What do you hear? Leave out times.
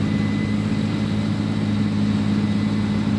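Case combine harvester with a draper head running as it cuts soybeans.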